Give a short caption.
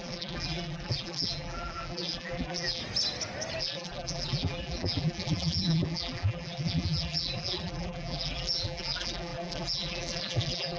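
Outdoor ambience full of small birds chirping steadily.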